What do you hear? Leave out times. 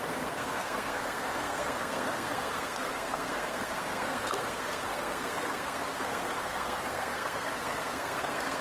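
A small stream's water running steadily, with a few faint ticks.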